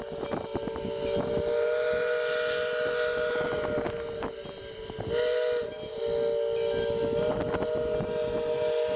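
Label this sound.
steam whistle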